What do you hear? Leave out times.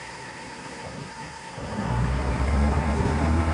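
Roadside street ambience with passing traffic.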